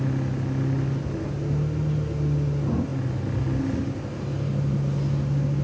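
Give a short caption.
Alexander Dennis Enviro 200 bus's 6.7-litre diesel engine and Allison automatic gearbox heard from inside the saloon as the bus drives along. The engine note shifts pitch several times.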